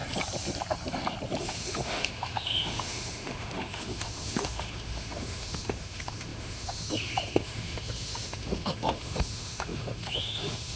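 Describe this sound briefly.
Sow and piglets rooting in dirt: scattered snuffles, crunches and soft grunts, with a few short high squeaks.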